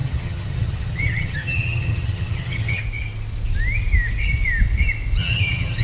Birds call late afternoon under the former quarry.
11 June 2015, ~16:00